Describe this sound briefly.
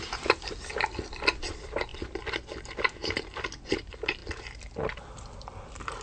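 Close-miked eating sounds: biting into pizza and chewing it, with many small crunchy crackles from the crust.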